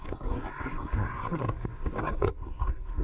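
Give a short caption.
Indistinct voices chattering on a small boat, with wind buffeting the microphone and a few light knocks.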